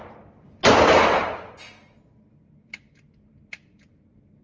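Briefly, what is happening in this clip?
FMK 9C1 Gen 2 9mm pistol firing.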